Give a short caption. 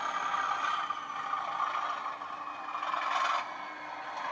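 Model Bachmann Class 37 diesel with a DCC sound decoder playing a Coastal Class 37/0 engine sound (English Electric V12) through an EM1 and Megabass speaker pair.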